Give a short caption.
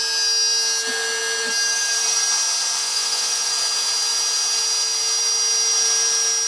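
X-Carve CNC router spindle with a downcut fishtail bit cutting plywood on a profile cut, stepping down about 50 thousandths per pass: a steady high whine with the hiss of the cut.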